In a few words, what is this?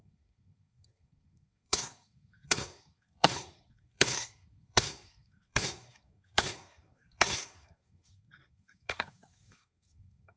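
hammer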